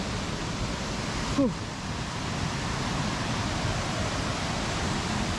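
Steady rush of water from the Palchuram waterfall close by, with a brief voice sound about one and a half seconds in.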